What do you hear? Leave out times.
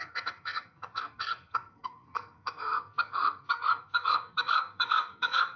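Male chukar partridge calling: a long run of rapid, repeated clucking notes that builds and grows louder.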